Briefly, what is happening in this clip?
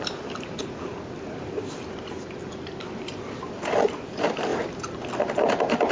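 Gum chewing and smacking close to the microphone.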